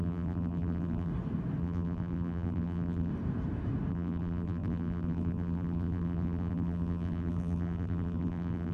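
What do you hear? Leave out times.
Steady in-cabin drone of a Boeing 737-800 in flight, its CFM56 turbofan engines and the airflow over the fuselage making a deep, even rumble with a faint thin whine running through it.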